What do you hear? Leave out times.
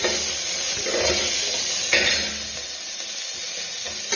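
Chopped onions, green chillies and cashews sizzling in hot ghee in an aluminium pressure cooker, while a metal spoon stirs and scrapes against the pot in repeated strokes.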